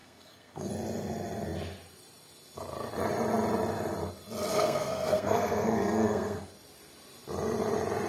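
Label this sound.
dog growl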